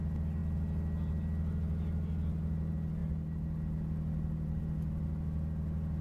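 Small helicopter's engine and rotor running steadily, heard from inside the cockpit: a deep even drone with a faint steady high tone above it.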